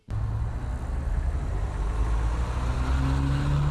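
Tram running with a steady low rumble and a low hum that rises slightly in pitch; it starts abruptly just after the beginning.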